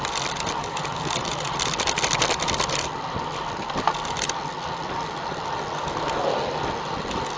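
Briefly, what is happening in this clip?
Wind rushing over the microphone and tyre noise from a pack of road bicycles riding on asphalt.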